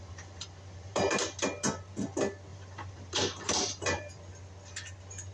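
Irregular light clicks and knocks as wires and parts are pushed and handled at the end wiring compartment of an electric baseboard heater: a cluster of clicks about a second in, a couple of louder knocks around three and a half seconds, and a few faint ticks near the end.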